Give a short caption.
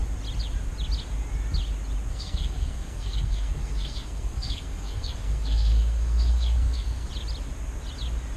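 A bird calling over and over in short high chirps, over a low rumble.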